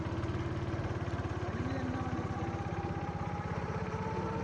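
Motorcycle engine running steadily close by, a rapid, even putter.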